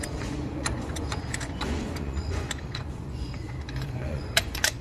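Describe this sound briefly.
Scattered light metallic clicks and clinks of a socket tool working in the plug wells as new spark plugs are fitted to a Mercedes-Benz W210 engine.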